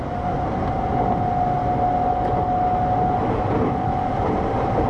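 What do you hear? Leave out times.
Kintetsu 6620 series electric train running, heard from inside the car. A whining tone slowly rises in pitch as the train gathers speed, over the rumble of wheels on rail.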